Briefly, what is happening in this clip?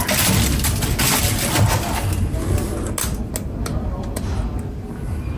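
Canon EOS R100 camera body and lens being handled and turned over in the hands.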